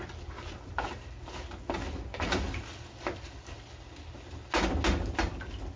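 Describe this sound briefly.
Wooden spoon stirring a thick sticky rice mixture in a stainless steel pot: irregular clicks and knocks of the spoon against the pot's sides and bottom.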